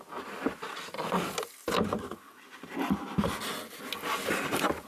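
A cardboard box being opened and its packing handled: irregular rustling and scraping of cardboard, with scattered knocks, a louder one about two seconds in.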